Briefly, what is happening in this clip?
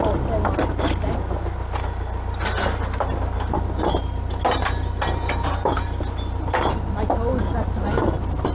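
Metal pegboard hooks clinking against each other and on wooden boards as they are picked up and sorted by hand, in scattered light clinks.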